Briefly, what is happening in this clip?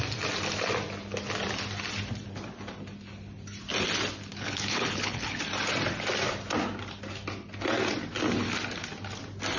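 Plastic shrink-wrap around a rolled memory foam mattress crinkling and rustling in irregular bursts as hands pull at it, over a faint steady low hum.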